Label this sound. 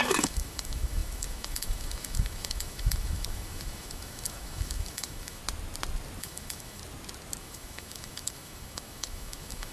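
mess tin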